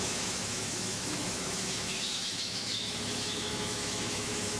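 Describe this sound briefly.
Haas VF-3 CNC vertical machining center running, milling an aluminum part under coolant: a steady mechanical noise with several held tones.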